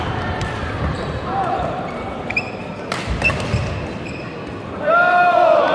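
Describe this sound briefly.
Badminton doubles rally in a large gym: sharp racket-on-shuttlecock hits and short squeaks of court shoes on the sports floor, the squeaks coming in clusters as the players move, with the hall's echo.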